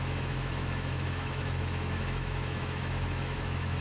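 Heavy tractor engine idling with a steady low hum, no revving.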